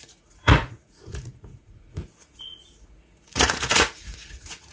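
Tarot cards being handled and shuffled: a sharp knock about half a second in, then a longer rustling shuffle around three and a half seconds in, with small clicks between.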